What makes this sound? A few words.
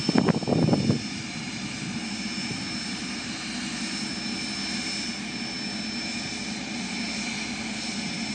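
aircraft engine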